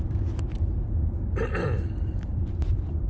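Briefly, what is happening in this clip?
Car interior road noise while driving: a steady low rumble of engine and tyres.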